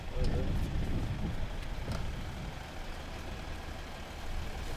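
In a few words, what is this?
car engine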